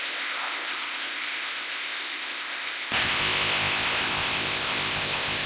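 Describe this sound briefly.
Steady featureless hiss of background noise that turns abruptly louder and fuller.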